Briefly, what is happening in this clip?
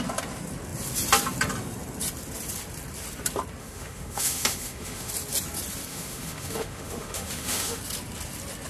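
White plastic bag rustling and crinkling in short bursts as litter is picked up from the rocks and stuffed into it.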